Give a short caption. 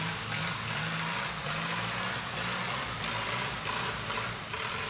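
Small antique farm tractor's engine running hard under load, pulling a weight-transfer sled.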